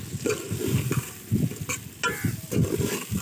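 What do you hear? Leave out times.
A long metal spoon stirring and scraping lentils frying in an aluminium pot, with irregular clinks of the spoon against the pot's sides over a light sizzle.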